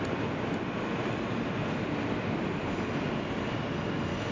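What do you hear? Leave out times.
Steady running noise heard from inside an R160 New York City subway car moving through a tunnel: wheels rolling on the rails under the car.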